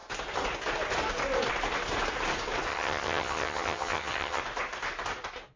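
Audience applauding, a dense steady clatter of many hands that dies away shortly before the end.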